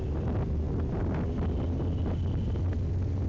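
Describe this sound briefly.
Motorcycle engines in a group ride, running under way with their pitch rising and falling as the bikes speed up and slow down, over a steady low drone.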